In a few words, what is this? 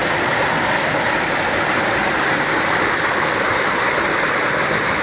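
waterfall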